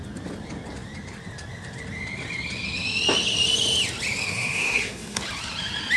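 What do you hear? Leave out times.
RC truck's Titan 550 12-turn brushed electric motor whining through its gears, the pitch rising as it speeds up and falling as it backs off, in several bursts. A few sharp knocks come in between.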